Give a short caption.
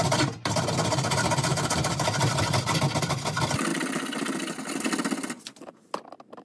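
Flat hand file rasping back and forth over wooden knife-handle scales held in a vise, in quick repeated strokes, shaping the handle. The filing stops and starts again several times.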